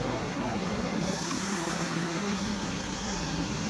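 Steady outdoor background noise with a low, distant engine drone; no distinct events stand out.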